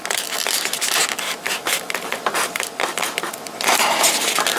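Foam airframe parts being pressed and worked together by hand: a run of irregular sharp creaks and clicks from the foam, with a stretch of rubbing about four seconds in.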